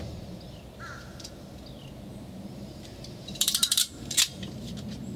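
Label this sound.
crimp tool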